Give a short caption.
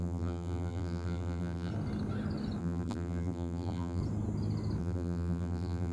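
Outdoor ambience.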